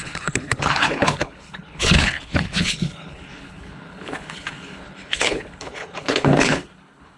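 Plastic parts of an MJX Hyper Go RC truck being handled: a run of clicks, knocks and scrapes as a plastic cover is pulled off the chassis, with louder knocks about two, five and a half and six and a half seconds in.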